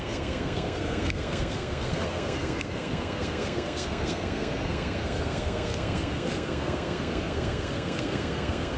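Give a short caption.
Steady rushing of a mountain stream's flowing water.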